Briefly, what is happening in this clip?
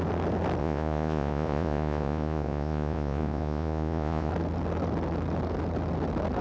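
Piston engine of a light aircraft droning steadily at cruise, with rushing air noise, heard from the aircraft flying alongside the glider.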